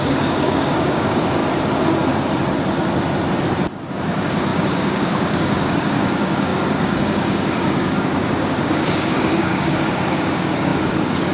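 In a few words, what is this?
factory machinery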